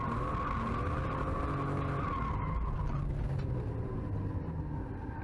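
BMW E36 2.5's straight-six engine running hard, heard from inside the cabin, with the tyres squealing in a slide. The squeal holds steady for about three seconds, then stops while the engine carries on.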